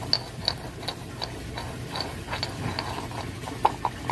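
A dog licking and gnawing at a frozen peanut butter treat, making irregular sharp little clicks, about two or three a second.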